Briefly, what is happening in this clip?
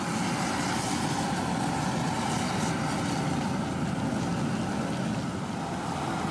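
Propane burner under a large crawfish boil pot, running with a steady low rumble and hiss.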